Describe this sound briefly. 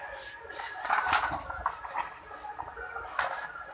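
A sheet of printer paper rustling faintly as it is handled, lifted and turned over on a hard floor.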